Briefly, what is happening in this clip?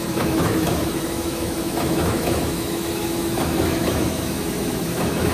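Industrial meatball forming and cooking line machinery running: a loud, steady hum with a few held tones and a continuous irregular mechanical clatter.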